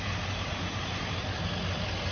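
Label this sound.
truck engine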